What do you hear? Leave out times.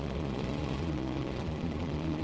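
Rotax four-cylinder engine of a Van's RV-12 running steadily, heard from inside the cockpit as the plane rolls slowly on the runway.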